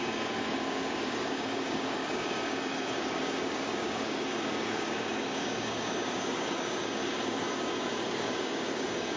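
1995 Takisawa TC-4 CNC lathe running: a loud, steady machine noise with several steady high-pitched whines over it.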